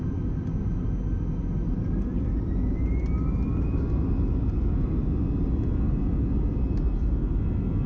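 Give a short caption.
Airbus A320's jet engines spooling up to takeoff thrust.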